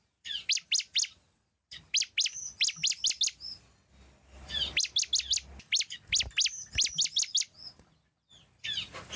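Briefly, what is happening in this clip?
Bar-winged prinia (ciblek) singing.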